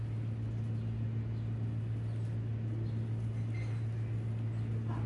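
A steady low hum, unchanging throughout, with two faint short high-pitched calls about three and a half and five seconds in.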